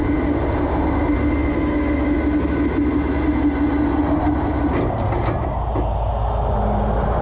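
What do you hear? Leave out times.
Tow truck's engine running with the hydraulics engaged, a steady whine over a low rumble as the winch pulls a small car up the tilted rollback bed.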